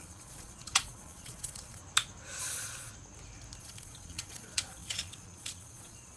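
Balut eggshell being cracked and peeled off by hand: scattered sharp cracks of shell, with a short crackling rustle about two seconds in.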